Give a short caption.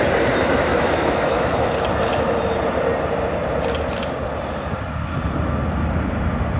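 Amtrak Superliner passenger cars running along the rails and fading steadily as the train moves away.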